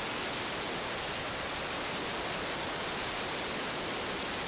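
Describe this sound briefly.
Helicopter in flight heard from on board: engine, rotor and rushing air blended into one loud, steady hiss with no distinct beat or tone.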